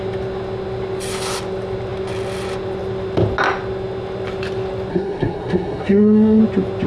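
Two short hisses of DeoxIT D5 contact cleaner sprayed from an aerosol can onto switch contacts to clean them, about a second in and again about two seconds in. A few light clicks of small switch parts being handled follow, over a steady low hum.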